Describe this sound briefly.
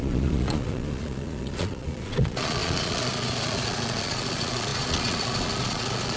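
Car in motion heard from inside the cabin.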